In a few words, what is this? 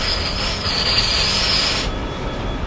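aerosol spray can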